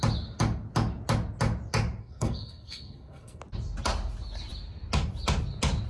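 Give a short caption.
Claw hammer knocking a wall plug into a drilled hole in a brick wall.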